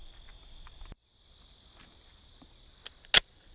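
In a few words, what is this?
handgun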